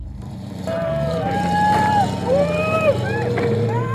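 Several off-road competition car engines revving, each rising, holding and dropping back, overlapping one another.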